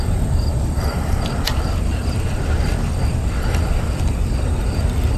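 Crickets chirping faintly and evenly, two or three chirps a second, over a low steady rumble, with one sharp click about one and a half seconds in.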